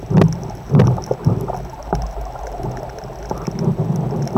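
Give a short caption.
Underwater sound picked up by a diver's camera: a steady muffled hiss scattered with faint clicks and crackles.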